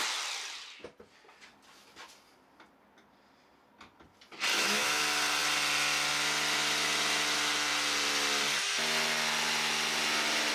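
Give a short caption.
Power drill boring into a brick wall.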